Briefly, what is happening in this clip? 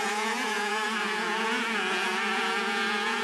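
Several classic 50cc two-stroke motocross bikes racing, their engines heard together, each revving up and down as the riders work through the track.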